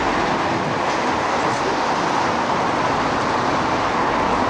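Steady road traffic noise from vehicles on the bridge roadway, a constant even rush.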